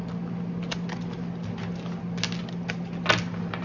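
Tarot cards being handled and shuffled: soft rustles and scattered clicks of card stock, with a few sharper snaps in the second half, over a steady low hum.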